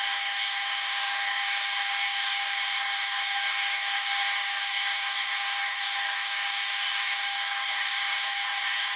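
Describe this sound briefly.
Metal lathe running steadily while its tool takes a turning cut on a steel bar, a steady whine over hiss.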